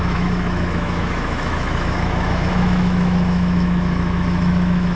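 Engine of a construction loader running steadily, heard from inside its cab: a constant low hum and rumble that grows a little stronger about three seconds in.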